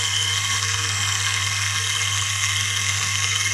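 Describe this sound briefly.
Homemade 12 V DC-to-220 V AC inverter built from a salvaged audio-amplifier transformer, buzzing as it powers an 11 W bulb.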